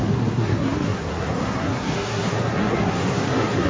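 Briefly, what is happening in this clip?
Small motorboat under way: rushing water from the hull and wake, and wind buffeting the microphone, over a low engine drone.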